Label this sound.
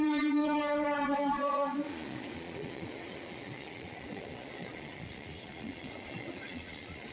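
train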